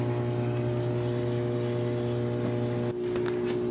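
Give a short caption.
Steady low hum of running machinery.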